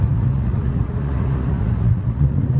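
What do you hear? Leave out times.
A 2014 Ford Mustang's 3.7-litre V6, fitted with long-tube headers, an H-pipe and a muffler-delete exhaust, heard from inside the cabin while driving.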